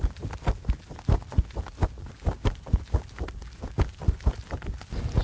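Footsteps of a person walking at a brisk pace, a run of short thuds about three to four a second.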